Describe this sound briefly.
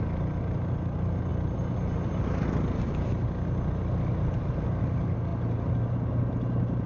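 Onboard sound of a Crossfire Korak 125cc motorcycle's single-cylinder engine running as the bike rides slowly through a street.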